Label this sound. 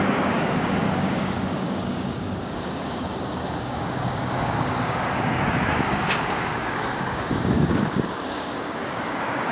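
jet airliner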